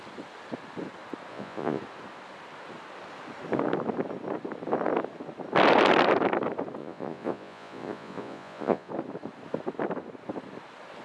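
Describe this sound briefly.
Wind buffeting the camcorder microphone in irregular gusts.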